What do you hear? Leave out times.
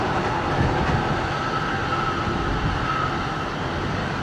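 A train passing along the line.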